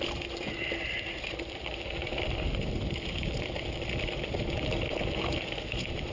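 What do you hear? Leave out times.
Giant Boulder 0 29er mountain bike rolling over a rough dirt trail: tyres crunching over dirt and dry leaves, and the bike knocking and rattling over bumps, under a steady rumble of wind on the microphone.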